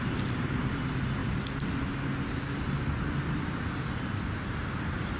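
A dog-training clicker clicks twice, right at the start and again just under two seconds in, each a quick double snap, marking the dog putting its front paws on a stool. A steady low rumble runs underneath.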